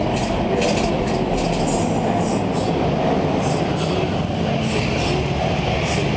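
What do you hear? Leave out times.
Car engines running loudly in an indoor arena: a steady, dense rumble.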